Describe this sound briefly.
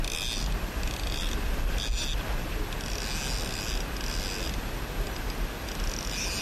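A fly reel's click drag buzzing in several separate spurts as a hooked steelhead pulls line off, over low wind rumble on the microphone.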